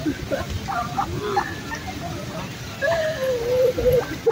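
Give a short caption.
A flock of mallard ducks giving faint, short, scattered quacks and calls.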